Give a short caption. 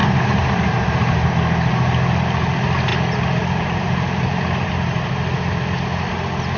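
Valtra T174 tractor's 7.4-litre six-cylinder diesel engine working under load, hauling a five-furrow reversible plough through the soil.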